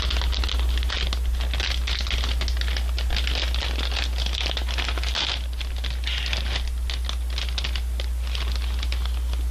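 A plastic potato-snack bag (Honey Tong Tong strawberry) crinkling and tearing as it is pulled open by hand, with dense crackles in the first half, a sharp one about five seconds in, then lighter handling.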